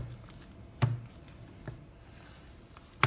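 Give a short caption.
A metal spoon stirring and beating soft ice cream in a plastic tub.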